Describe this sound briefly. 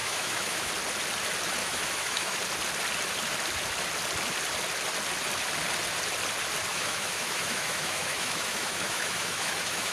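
Water of a narrow irrigation ditch rushing and rippling steadily over its shallow bed.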